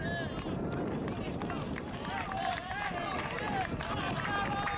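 Voices of footballers and spectators calling out, clearest in the second half, over a steady rumbling background noise.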